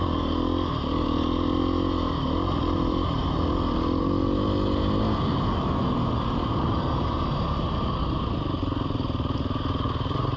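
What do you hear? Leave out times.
Dirt bike engine running hard, its revs rising and falling again and again as the rider works the throttle.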